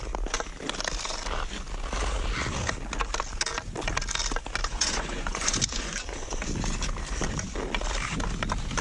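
Hockey skates scraping and carving across rough outdoor pond ice, with quick taps of the stick on the puck, over a steady low rumble on the body-worn camera's microphone.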